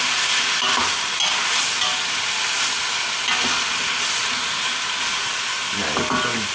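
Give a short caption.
Oil sizzling steadily in a pan as kimchi, vegetables and tofu are stir-fried, with a utensil scraping and knocking against the pan now and then.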